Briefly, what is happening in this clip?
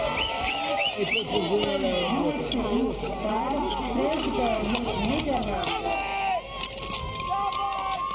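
Trackside spectators and coaches shouting encouragement to speed skaters, with many voices overlapping.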